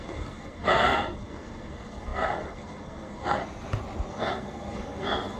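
A person breathing in short breaths, roughly one a second, the strongest about a second in.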